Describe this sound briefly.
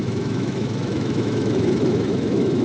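Quad bike engine running steadily while riding over sand.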